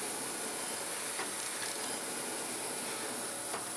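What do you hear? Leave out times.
Landis surface grinder's wheel grinding a tapered gib on the magnetic chuck: a steady, even hiss of the abrasive wheel cutting the metal, with a faint steady hum and a few light ticks.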